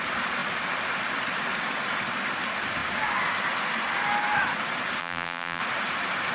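Creek water spilling over a low rock ledge in a small waterfall: a steady rushing hiss.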